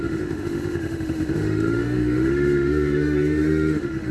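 Quad bike (ATV) engine running close by. It eases off about a quarter-second in, revs up again from about one and a half seconds in and holds, then eases near the end.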